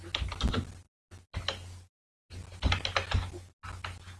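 Typing on a computer keyboard: several short runs of key clicks with brief pauses between them.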